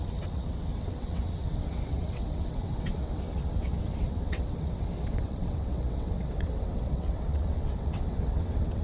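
Steady, high-pitched chorus of insects such as crickets, with a low rumble underneath.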